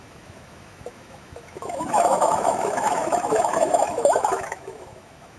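A scuba diver's exhaled breath bubbling out of the regulator for about three seconds, starting about one and a half seconds in, over a steady underwater hiss.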